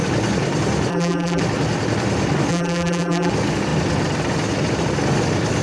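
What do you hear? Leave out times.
Concrete mixer's engine running steadily at a constant speed.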